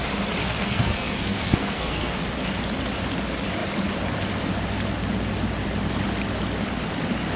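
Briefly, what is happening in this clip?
Steady low hum of the K-13 motorboat's engine at slow harbour speed, with water washing along the hull.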